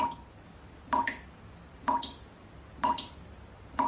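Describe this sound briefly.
A dripping tap.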